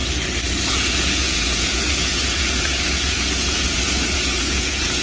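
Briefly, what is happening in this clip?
Bacon strips sizzling and frying in a hot cast-iron skillet on a propane camp stove, a steady spattering hiss, occasionally stirred with chopsticks.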